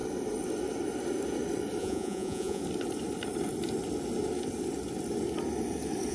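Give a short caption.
Handheld butane gas torch burning steadily as its flame is held against lumps of hardwood charcoal in a grill to light them.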